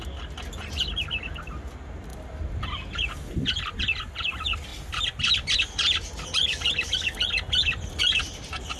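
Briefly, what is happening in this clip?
A pair of budgerigars chirping and chattering in short calls.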